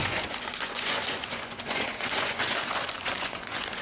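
Plastic instant-noodle packet (Samyang Buldak Carbonara) crinkling and rustling in the hand as it is handled and opened, with dense, irregular crackles throughout.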